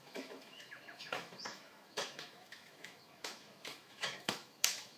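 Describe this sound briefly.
Scattered metal clicks and knocks from the rotisserie spit's forks and clamps being fastened on a whole pig.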